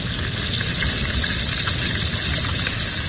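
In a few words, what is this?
frying pan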